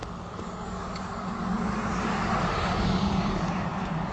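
A pickup truck driving past, its engine and tyre noise swelling to a peak about three seconds in and then fading as it moves away.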